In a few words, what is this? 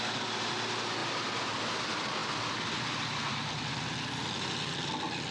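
truck engine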